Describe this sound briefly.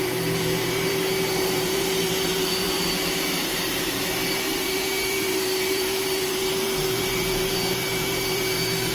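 iRobot Roomba s9 robot vacuum running on its high-power setting while cleaning thick, high-pile carpet.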